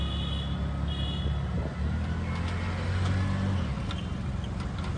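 Auto-rickshaw engine running in city traffic, heard from inside the open cab, its low note steadying and strengthening for a couple of seconds in the middle before dropping back. Two short high-pitched horn beeps sound in the first second and a half.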